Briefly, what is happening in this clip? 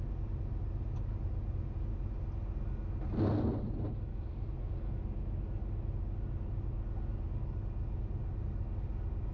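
In-cab sound of a Cat 390F excavator's C18 diesel engine running steadily.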